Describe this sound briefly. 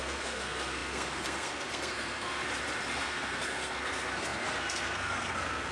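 Engine of a small self-propelled on-track maintenance machine running steadily as it rolls slowly along the rails.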